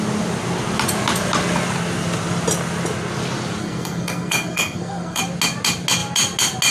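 Ratchet wrench clicking as the engine is worked on: a few scattered sharp clicks, then from about five seconds in a steady run of about four ringing metallic clicks a second.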